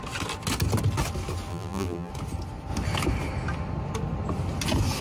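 Irregular clicks and knocks of dog claws and paws scrabbling on wooden deck boards as a dachshund puppy plays around a Bernese mountain dog, bunched into two flurries, about a second in and near the end.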